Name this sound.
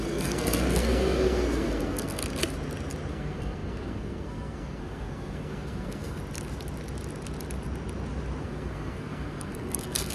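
plastic bag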